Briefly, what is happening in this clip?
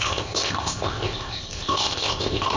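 Close-up crunching and chewing of fried papad.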